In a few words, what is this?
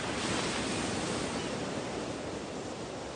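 surf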